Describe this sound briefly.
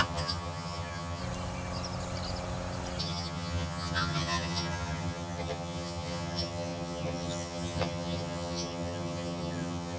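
Osceola wild turkey gobbler gobbling over a steady low hum, with small birds chirping faintly and a few sharp clicks.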